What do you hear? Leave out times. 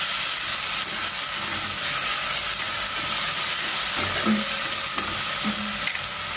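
Pounded garlic, shallots, chillies, turmeric and lemongrass sizzling steadily in a little hot oil in a pot, stirred with a spatula.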